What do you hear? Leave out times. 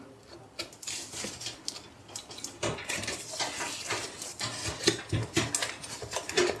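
Hands handling a graphics card and motherboard while seating the card into a PCIe slot: scattered light clicks, taps and knocks of plastic and metal.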